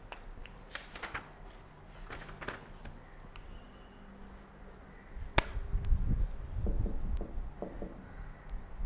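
Scattered clicks and rustling from a person moving about, with one sharp click about five seconds in followed by louder low rumbling noise.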